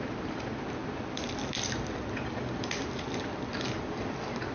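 Eating by hand from a plate of fried fish: a few sharp clicks and crackles of chewing and of fingers picking at the fish, the loudest two about one and a half seconds in, over a steady low background.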